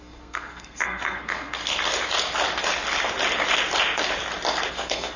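A small audience applauding, a handful of people clapping, starting just under half a second in and dying away near the end.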